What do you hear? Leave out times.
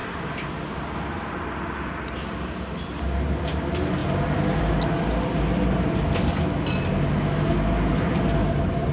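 Scania N230UD double-decker bus's five-cylinder diesel engine running under way, heard from the upper deck.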